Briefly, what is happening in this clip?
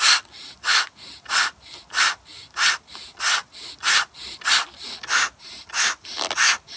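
A person inflating a Belbal 14 balloon by mouth.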